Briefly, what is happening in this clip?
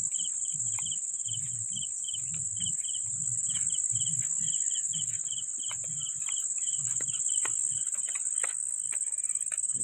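Insects in dry scrub forest: a steady, high-pitched shrill drone.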